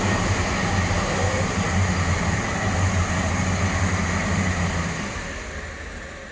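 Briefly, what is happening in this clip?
East Midlands Railway passenger train passing through the station at speed without stopping.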